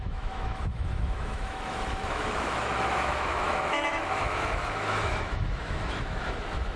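Volvo flatbed lorry approaching with its diesel engine running, giving one short toot of its horn about halfway through.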